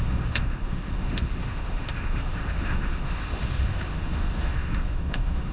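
Steady low rumble of a vehicle driving, heard from inside, with a few sharp ticks or rattles scattered through.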